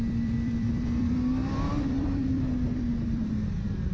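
Sport motorcycle engine running at cruising speed over a low rumble. The engine note rises slightly about halfway through, then drops lower near the end as the throttle eases.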